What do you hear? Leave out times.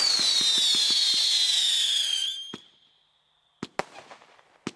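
Lesli 'Böser Hund' consumer firework battery (cake) firing.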